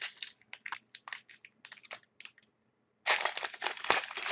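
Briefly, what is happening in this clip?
A 2011–12 Panini Contenders hockey card pack wrapper being handled, torn open and crumpled.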